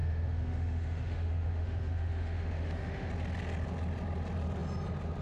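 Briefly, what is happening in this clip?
Diesel locomotive hauling a passenger train over a steel girder bridge: a steady low engine drone.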